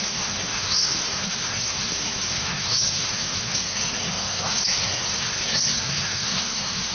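Steady high-pitched insect drone, like crickets, with short rising chirps about every one to two seconds over a low steady hum.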